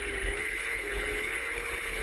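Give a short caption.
Non-wing micro sprint's motorcycle engine running hard, heard from on board.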